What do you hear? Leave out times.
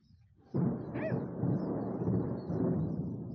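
Thunder from a nearby lightning strike.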